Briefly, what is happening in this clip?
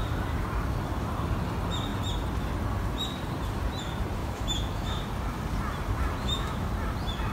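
Birds calling.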